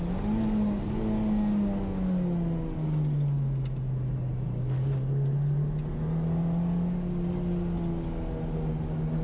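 Toyota MR2 engine heard from inside the cabin under track driving. The revs drop for a couple of seconds about a third of the way in, then climb back and hold steady, over a constant rush of tyre and wind noise.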